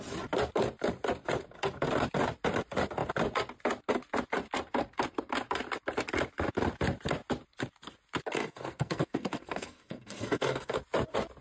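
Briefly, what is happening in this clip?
Dense, irregular clicking and tapping of small boxed toiletries and plastic packaging handled and set into white plastic storage drawers, with the drawers pulled open and slid.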